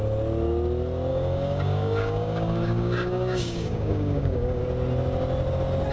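Modified big-turbo Suzuki Cappuccino engine pulling hard, its revs climbing. About three and a half seconds in there is a short hiss and the revs drop, as on an upshift, then climb again.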